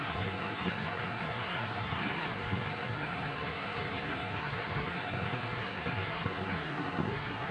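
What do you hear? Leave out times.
Passenger boat's engine running steadily, heard on board: a loud, constant mechanical noise with a steady hum running through it.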